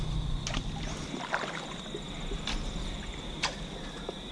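A small hooked fish being reeled in on a baitcaster rod and reel, with water splashing at the surface. A few sharp clicks are spread through it, over a steady faint high tone.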